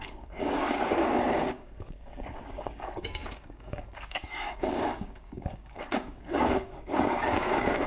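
A person slurping rice noodles from a spicy broth in a run of noisy sucks, the longest about a second in, with small wet clicks between them and a brief voiced sound near the end.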